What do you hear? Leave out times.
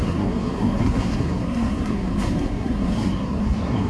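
Inside a 2003 MAN NG 313 articulated city bus under way: the diesel engine runs steadily, with road noise and scattered rattles and clicks. A faint high whine rises and falls.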